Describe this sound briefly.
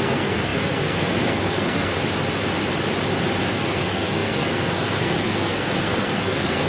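A steady, even rushing hiss that holds the same level throughout, with no knocks or tones standing out.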